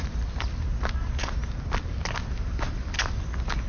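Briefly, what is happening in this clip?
Footsteps of a person walking on a paved path, a steady run of light steps over a constant low rumble.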